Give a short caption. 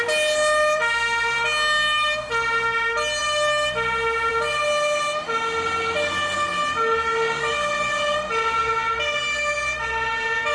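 German two-tone fire engine siren (Martinshorn) sounding, a steady alternating high-low call repeated over and over.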